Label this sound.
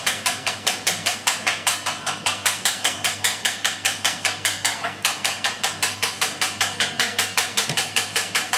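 clicking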